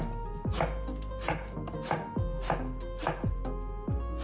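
Chef's knife slicing an eggplant into rounds, each cut ending in a sharp knock of the blade on an end-grain wooden cutting board. About seven cuts come at an even pace, a little under two a second.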